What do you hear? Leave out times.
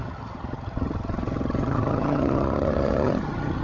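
2022 Yamaha YZ450F's single-cylinder four-stroke engine running as the bike is ridden, its pitch rising and falling with the throttle.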